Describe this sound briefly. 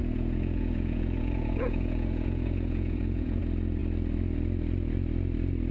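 Suzuki GSX-R1000's inline-four engine running steadily at low speed as the bike climbs a steep gravel track, with stones clattering and scraping under the tyres.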